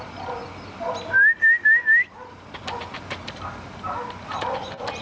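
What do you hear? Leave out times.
Four short, quick whistled notes, each rising slightly, a person whistling to call a dog.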